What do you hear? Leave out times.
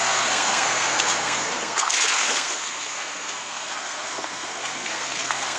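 Ford Bronco Everglades wading through deep muddy water, the water rushing and splashing around its tyres and bumper, with the engine running low underneath.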